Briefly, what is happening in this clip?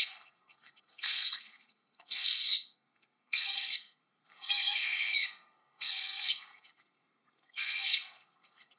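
Otter calling.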